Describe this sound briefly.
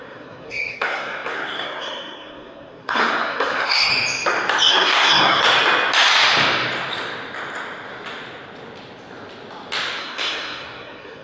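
Table tennis ball being hit back and forth in several short rallies. Each racket hit and table bounce is a sharp click with a short ringing ping.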